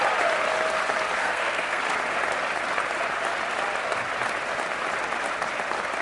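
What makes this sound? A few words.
applause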